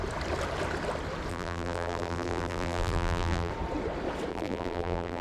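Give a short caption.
Shallow river running over rocks: a steady rush of flowing water.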